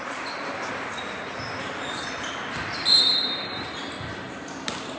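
Basketball game sounds in a gym: sneakers squeaking on the court in short high squeals, the loudest a little after three seconds, and a single sharp bounce or knock near the end, over steady crowd and player murmur.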